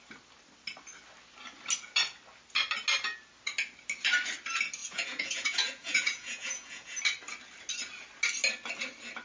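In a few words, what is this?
cutlery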